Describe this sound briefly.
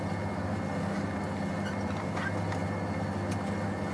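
Steady low hum of the Sunflower ferry's engines and machinery heard inside a passenger cabin.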